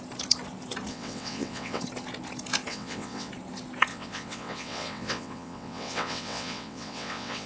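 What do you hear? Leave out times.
Several people eating rice and curry by hand: chewing, and food being mixed and scooped on plates, with many short clicks and taps scattered throughout. A steady low hum runs underneath.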